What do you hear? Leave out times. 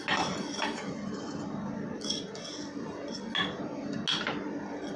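A few light, separate clinks and knocks of ceramic bowls being handled and tapped while grated dry coconut is tipped into a mixer jar, over a faint steady hum.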